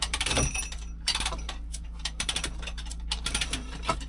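Steel chain clinking and rattling in short bursts, about two a second, as the chain wrapped round a block of reinforced concrete is hauled on.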